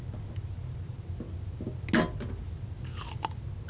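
Spring-loaded solder sucker (desoldering pump) plunger snapping once about two seconds in, a single sharp click, as solder is sucked from a circuit board joint. A few faint ticks of handling follow.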